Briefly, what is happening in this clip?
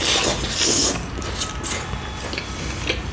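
Close-miked eating: soft, wet bites of Afghani chicken in a creamy butter gravy, picked by hand from a foil container.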